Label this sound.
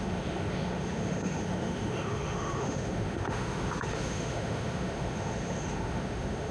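insect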